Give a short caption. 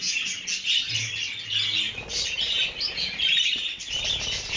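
Many budgerigars chattering and warbling nonstop, a dense overlapping mass of high chirps. This is breeding-season budgie chatter, the kind played to bring budgies into breeding condition.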